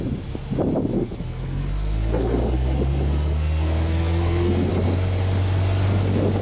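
Subaru Legacy B4 tuned by STI's flat-four boxer engine, heard at its twin exhaust tips, revved up in neutral about one and a half seconds in and held at raised revs for about five seconds, then let back down near the end.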